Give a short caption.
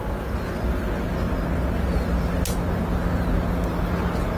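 Campfire popping sharply now and then, about five pops.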